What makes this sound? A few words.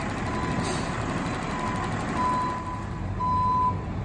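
garbage truck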